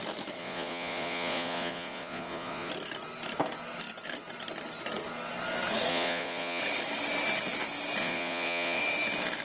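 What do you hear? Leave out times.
Electric hand mixer running, its beaters mashing ripe bananas in a glass measuring jug.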